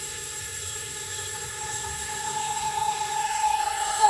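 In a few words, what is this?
rotary tool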